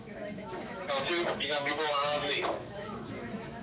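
People talking, with one voice loud and close for about a second and a half, starting about a second in, over a low murmur of other voices.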